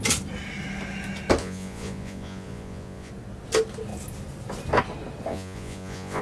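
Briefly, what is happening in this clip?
Sharp plastic and metal clicks and knocks, about half a dozen spread out, as a caulking gun is handled and loaded with a sealant cartridge. A steady low hum runs underneath.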